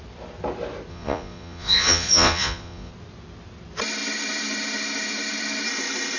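Clinks of a spatula and mixer paddle against a stainless steel bowl, the loudest a quick ringing cluster about one and a half seconds in. About three and a half seconds in, the stand mixer's motor starts and runs steadily with a whine, then cuts off suddenly near the end.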